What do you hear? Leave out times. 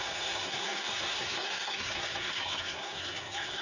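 Pit Boss Competition Blend hardwood pellets poured from a plastic bucket into a pellet grill's hopper.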